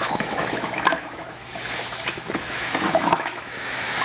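Granulated sugar pouring from a plastic bucket into a plastic fermenting bucket: a steady rushing hiss of falling grains, with a few small knocks.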